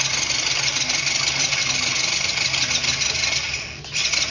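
Electric motor and gear drivetrain of a scale RC Land Rover D90 crawler whirring steadily as its wheels spin, cutting out briefly near the end and then starting again.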